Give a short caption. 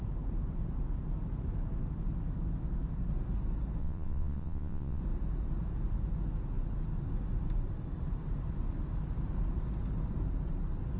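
Skoda Octavia's 1.9 TDI four-cylinder turbodiesel engine running along with tyre and road noise as the car drives through town, a steady low drone.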